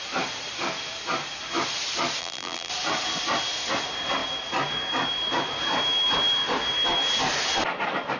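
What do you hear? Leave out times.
A 141 R steam locomotive hisses steam.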